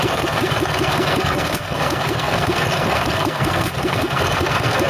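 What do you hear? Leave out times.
Small vintage stationary engine running steadily with a fast, even firing beat.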